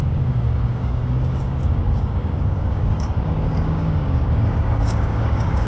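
Steady low rumble of motor traffic on a nearby road, with a few faint clicks over it.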